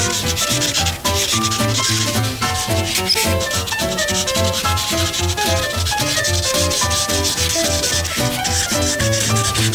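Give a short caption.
Brush tip of a Prismacolor marker rubbing across paper in quick back-and-forth strokes, filling in a large area of colour; the scratchy rubbing goes on with only brief pauses. Under it runs a quieter pattern of low tones that change step by step.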